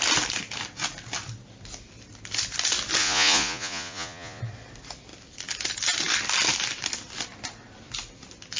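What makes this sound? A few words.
card pack wrapper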